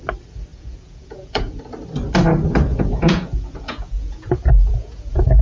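Footsteps on a wooden floor and camera handling: irregular knocks and rustles, with a few heavy low thumps from about two thirds of the way through.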